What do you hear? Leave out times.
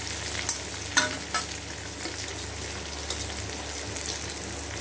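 Hot oil sizzling in a metal kadai as onions and spices fry, with a metal spatula clicking and scraping against the pan as it stirs.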